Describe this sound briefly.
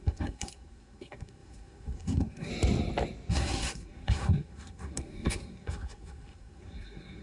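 Small handling sounds on a diecast toy car body.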